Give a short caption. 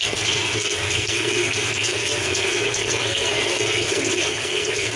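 Water spraying from a homemade shower head made from an LED bulb on a PVC pipe: a steady hiss of spray splashing, with scattered drips and patters.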